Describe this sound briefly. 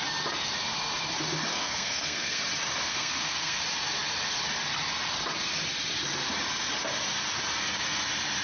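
Dry offset round bucket printing machine running: a steady hiss with irregular clicks and clacks as plastic buckets are fed, printed and carried along the conveyor.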